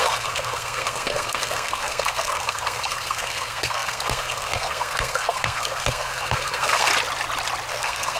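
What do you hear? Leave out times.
A hand-held rock hammering wooden stakes down into a streambed.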